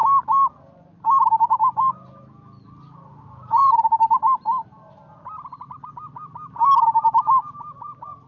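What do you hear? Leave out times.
Local zebra dove (perkutut) cooing.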